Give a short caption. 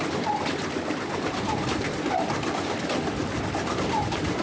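Birds calling over a dense, steady background noise.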